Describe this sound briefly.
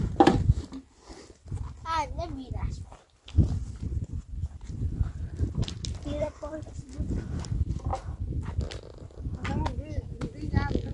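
A woman and a child talking in short exchanges, with scattered sharp knocks in between.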